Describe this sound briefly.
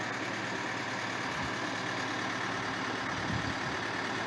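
Engine of boatyard lifting machinery running steadily at idle.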